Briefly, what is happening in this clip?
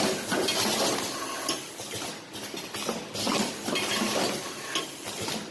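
Automatic blister-board cartoning machine running: a dense, irregular clatter of metal clicks and knocks from its moving parts as it folds and fills cartons.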